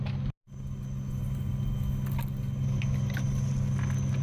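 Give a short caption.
A steady low engine hum, with a few sharp metallic clicks and clinks from a socket wrench on an extension bar as the 19 mm bolts of the circle rotation gear cover are tightened.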